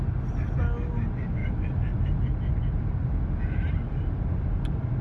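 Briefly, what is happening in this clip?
Steady low rumble of road and engine noise inside a moving car's cabin.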